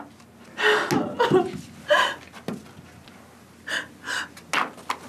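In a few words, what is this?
woman crying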